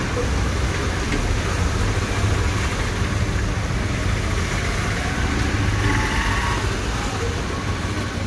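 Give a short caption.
Traffic on a rain-soaked street in heavy rain: motorbikes and cars passing on the wet road.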